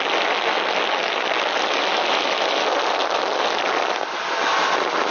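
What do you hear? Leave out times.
Snowmobile under way through deep snow.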